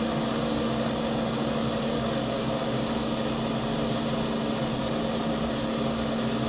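Gas cartridge blowtorch burning steadily, preheating 3 mm aluminium plates to about 250 °C before stick welding, with a steady low hum underneath.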